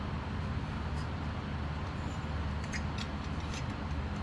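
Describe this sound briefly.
Scattered light clicks and clinks of a portable camping gas stove and its packaging being handled, over a steady low hum.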